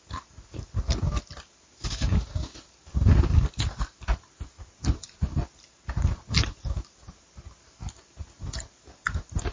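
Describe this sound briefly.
Close-miked eating of Oreo chocolate sandwich cookies: irregular crisp crunches and bites with wet chewing in between.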